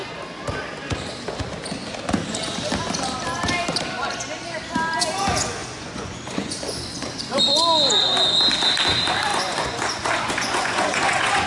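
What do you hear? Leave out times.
Basketball game in a large echoing hall: a ball bouncing and spectators talking and calling out.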